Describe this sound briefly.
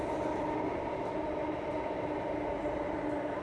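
Singapore MRT Circle Line train running between stations, heard from inside the passenger car.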